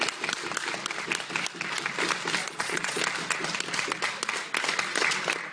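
Audience applauding, a dense, uneven clatter of hand claps with some single claps standing out close by.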